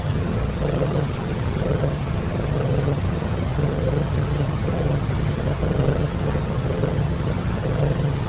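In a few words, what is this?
cat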